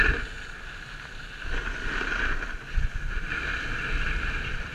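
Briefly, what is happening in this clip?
Snowboard sliding and carving on packed snow, with wind rushing over the microphone.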